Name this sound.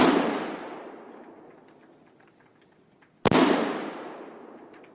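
rifle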